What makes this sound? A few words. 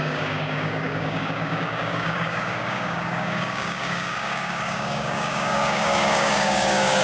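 powerboat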